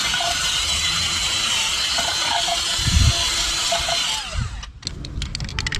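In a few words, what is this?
wire brush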